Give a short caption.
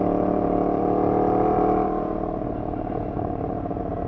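Yamaha MT-10's crossplane inline-four through a decat full exhaust system, under way.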